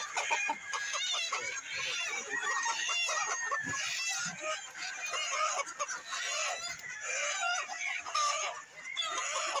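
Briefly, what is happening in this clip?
A crowded flock of hens and roosters clucking and calling without pause, many birds at once, with roosters crowing at times.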